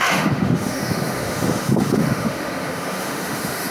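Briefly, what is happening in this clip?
Lorry-mounted hydraulic timber crane unloading logs: a steady hum from its hydraulics.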